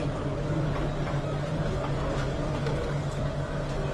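Steady mechanical drone of a busy commercial kitchen, as from extraction fans and running equipment, with a few faint clicks and clinks.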